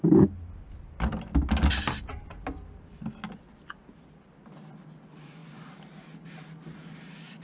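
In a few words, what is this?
bicycle pump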